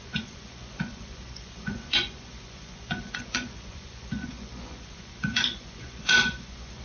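Scattered light clicks and taps as a cat's paw and claws knock on a bathtub's metal spout and drain-lever plate, about ten in all at uneven spacing, the sharpest near the end.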